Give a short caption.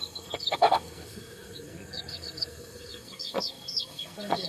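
Baby chicks peeping in short, falling high notes, with a few clucks from the mother hen.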